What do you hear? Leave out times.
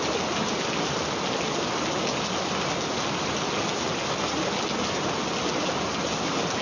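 Steady rain: an even, unbroken patter with faint individual drop ticks, the same level throughout.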